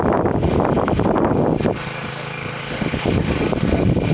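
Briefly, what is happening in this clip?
People talking on and off, over a steady low engine-like hum.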